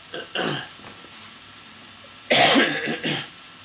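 A man coughing close to a microphone: a softer cough under a second in, then a loud fit of several coughs about two and a half seconds in, and another starting at the very end.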